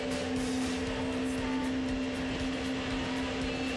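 Mini jet boat's 1053cc Yamaha four-stroke engine running under way at a steady pitch, with rushing river water and spray around the hull.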